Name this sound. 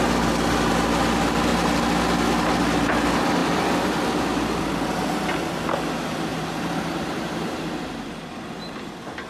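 backhoe loader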